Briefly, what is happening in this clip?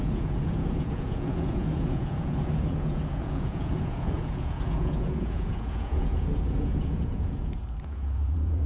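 Airboat engine and propeller running, a loud steady drone.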